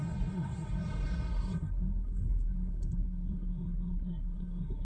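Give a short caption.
Vehicle horns sounding in three long steady blasts over a constant low rumble of engines.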